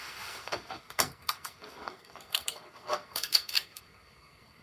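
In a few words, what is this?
build plate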